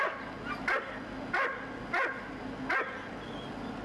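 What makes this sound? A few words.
dog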